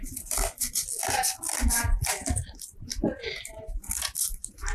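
Scissors snipping through thin card in a run of short, irregular cuts.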